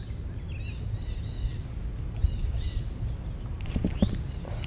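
Small birds singing with short, repeated chirping phrases over a steady low rumble. A few sharp clicks come about four seconds in.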